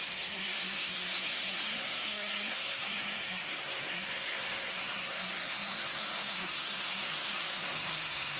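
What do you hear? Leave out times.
A super or pro stock pulling tractor's engine runs hard under load, hooked to the weight-transfer sled.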